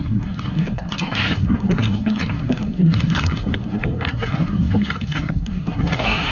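Water sloshing and lapping against a small wooden outrigger canoe on open sea, with wind on the microphone. Scattered sharp knocks and clicks sound through it, the loudest about three seconds in.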